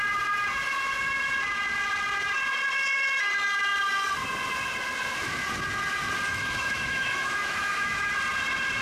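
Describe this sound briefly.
Ambulance siren sounding as the ambulance drives past, a tone stepping back and forth between two pitches over a steady higher note, with road noise swelling as it comes near.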